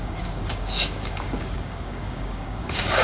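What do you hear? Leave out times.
A sheet of heavy watercolor paper being handled and slid across a desk.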